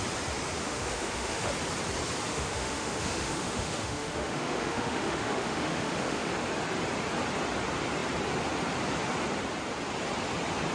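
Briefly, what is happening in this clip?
Rushing white water of the Aare river pouring through a narrow rock gorge.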